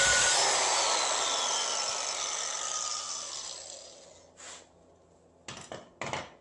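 Angle grinder with a cut-off wheel cutting the aluminium case of a Mazda Miata transmission. It stops cutting about half a second in and spins down over a few seconds with a falling whine. A few short knocks follow past the middle.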